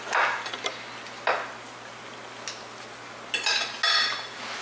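Cutlery clinking against a plate a few times while a pancake is cut and picked at. The loudest clink, about four seconds in, rings briefly.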